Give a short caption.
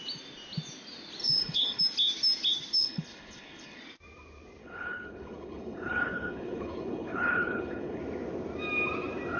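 Three bird recordings in turn.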